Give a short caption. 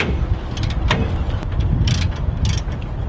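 Milwaukee Fuel cordless impact wrench hammering a rear brake caliper bolt loose: two short bursts.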